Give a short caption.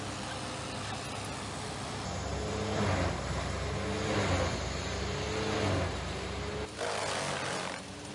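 Machinery engines running steadily at a wood-chipping job.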